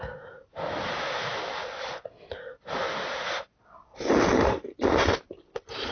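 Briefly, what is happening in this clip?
Close-miked eating of boneless beef rib soup with glass noodles: sipping and slurping the broth, with wet chewing clicks and smacks in between.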